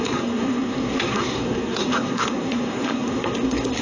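Metal fork clicking and scraping in a plastic container of salad: a handful of short, sharp clicks over a steady low hum.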